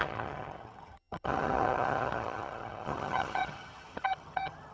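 Quest Q40 metal detector sounding short, pitched beeps, roughly two a second, starting a little past halfway as the coil sweeps over a buried target. A soft rushing hiss comes before the beeps.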